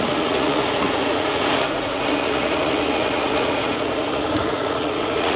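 Diesel engine of a heavy rotator tow truck running steadily under load while its boom winch lifts an overturned box truck, with a thin high whine over the drone.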